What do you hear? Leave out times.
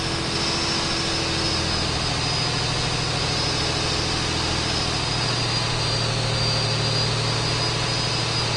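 John Deere 8.1-litre six-cylinder marine diesel running under load on an engine dyno, its speed easing down from about 2000 to about 1500 rpm. A thin high turbocharger whine falls steadily in pitch as the engine slows.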